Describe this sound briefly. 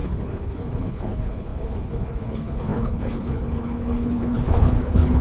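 Interior running sound of a JR 205-series electric multiple unit: a steady low rumble of wheels on rail, with a faint motor whine rising slowly in pitch as the train picks up speed, and irregular sharp clicks as the wheels cross rail joints.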